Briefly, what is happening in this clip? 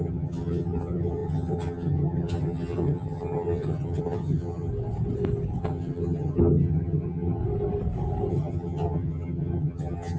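Airliner cabin noise while taxiing.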